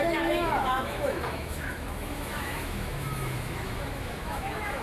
石牌自強市場, Taipei City - Traditional markets
Beitou District, Taipei City, Taiwan, 3 November 2012, 10:19